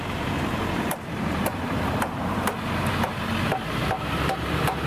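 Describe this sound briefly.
Irregular sharp knocks and taps from hand work on crossing gate hardware.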